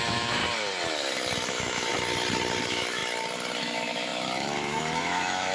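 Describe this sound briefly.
Two-stroke chainsaw ripping lengthwise along a log, its engine pitch rising and falling over and over under load.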